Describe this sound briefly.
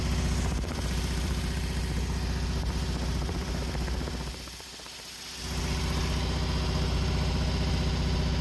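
Newly built 1680 cc dual-port air-cooled VW flat-four running steadily at break-in, heard close up beneath the car, with a big exhaust leak the owner cannot pinpoint.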